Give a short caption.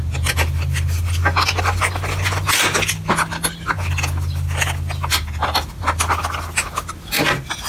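Hand screwdriver backing wood screws out of an oak jig: scraping and small clicks, with three sharper knocks.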